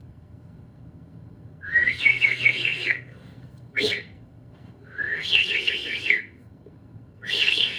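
Shiba Inu howling: three long, high, wavering howls with a short sharp sound between the first two.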